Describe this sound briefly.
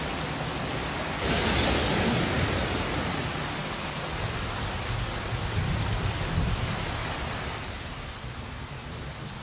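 Heavy rain pouring down in a steady hiss.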